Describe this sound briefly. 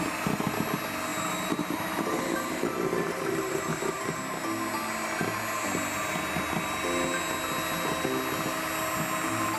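Electric hand mixer running steadily, its twin beaters whipping a thick ice cream mixture in a metal bowl.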